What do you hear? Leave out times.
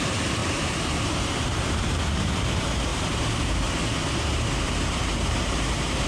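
Steady rushing of a small waterfall and stream pouring into a pool.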